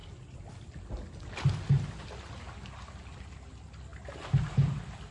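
Water splashing and sloshing as a packed school of fish thrashes at the surface. The splashing comes in three surges about three seconds apart, each with two short, dull low thumps.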